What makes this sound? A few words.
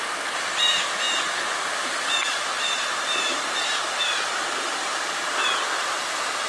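dam water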